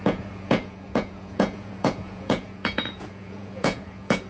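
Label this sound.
hammer on anvil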